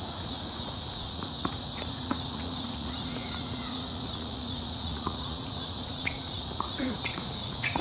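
Steady, high-pitched chorus of insects, with a few sharp pops of a tennis ball coming off racket strings and bouncing on the hard court. The loudest pop comes near the end, from a forehand.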